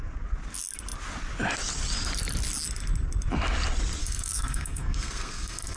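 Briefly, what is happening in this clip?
Clicking and rattling of fishing tackle being handled.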